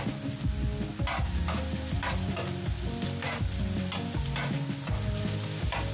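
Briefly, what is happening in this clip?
Chopped mushrooms and onion sizzling in a frying pan as they are tipped in and stirred with a spoon. The spoon clicks against the pan many times.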